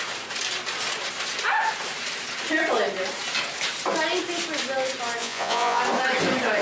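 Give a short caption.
Indistinct chatter of several children talking among themselves at once, with a few small clicks and knocks.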